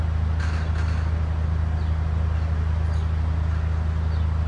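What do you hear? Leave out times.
A steady low hum, with small birds chirping now and then and a few faint clicks.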